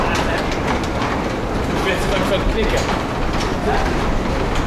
Escalator, Deak Ferenc Ter, Budapest - Escalator, Deak Ferenc Ter
The old escalators to the metro in Budapest are quite fast. The recording makes the escalator down to the minus one level audible, steps, voices.